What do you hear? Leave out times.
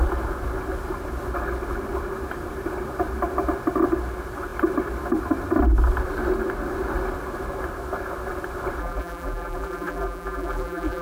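An A-Class catamaran's hulls rushing and slapping through the water under sail, with gusts of wind buffeting the microphone. The sound is muffled, with uneven swells and a few knocks.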